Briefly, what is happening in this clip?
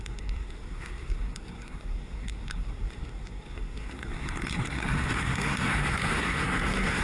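Skis sliding over snow: faint.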